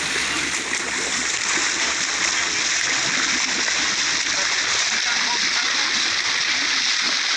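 Steady splashing and rushing of sea water beside a boat's hull as a swimmer does front crawl alongside, with a low steady hum underneath.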